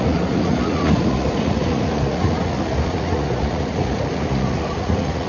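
Hill Train funicular car running along its rails with a steady low rumble.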